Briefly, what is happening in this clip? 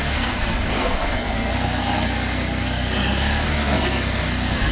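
Off-road 4x4 engine running at low speed as the vehicle crawls over lava rock, a steady low rumble.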